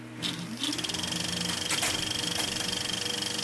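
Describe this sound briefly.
A small motorised machine hums steadily.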